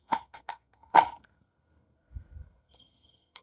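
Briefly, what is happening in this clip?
Knife chopping a peeled beetroot on a wooden cutting board: sharp chops against the board in quick runs of several strokes, with short pauses between runs.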